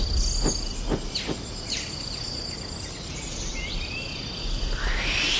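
Jungle ambience: a steady high hiss of insects with a few quick falling bird-like chirps, and a rising swell near the end.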